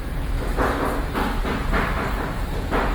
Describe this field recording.
Cooking, Sony PCM D50 + Soundman OKM II